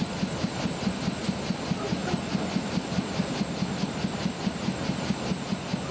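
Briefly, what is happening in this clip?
Diesel locomotive engine idling steadily.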